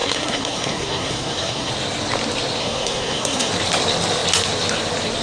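Mackerel tuna frying in hot oil in a pan: a steady sizzle with scattered crackles and spits, and one sharp pop about four and a half seconds in.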